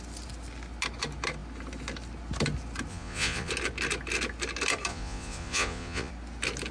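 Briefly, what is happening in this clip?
Hand socket ratchet clicking in quick runs as it is worked back and forth to loosen a seatbelt retractor mounting bolt.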